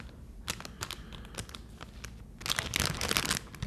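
Clear plastic packaging crinkling and clicking under long fingernails as it is handled. Scattered separate clicks and taps at first, then a denser stretch of crinkling in the last second or so.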